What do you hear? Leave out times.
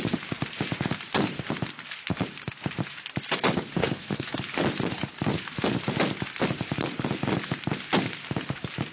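Many rifles firing at once along a range firing line.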